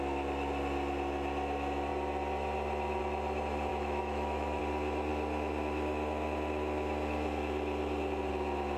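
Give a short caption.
Kawasaki ER-5's parallel-twin engine held at high, steady revs during a burnout, with the rear tyre spinning.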